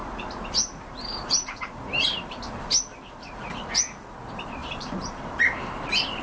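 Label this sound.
songbird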